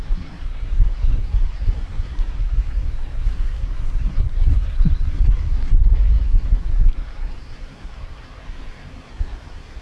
Transfagarasan, on the side of the road
Windy soundscape, on the side of the Transfagarasan road, second highest highway in Romania